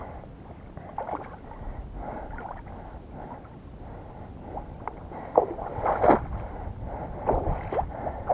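Footsteps wading through a waterlogged bog: irregular sloshing and swishing steps through shallow water and wet grass, with louder splashing steps around six seconds in.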